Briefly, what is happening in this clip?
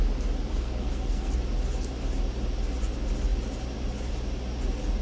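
Pen writing on lined spiral-notebook paper: short scratching strokes as a few words are written out, over a low steady hum.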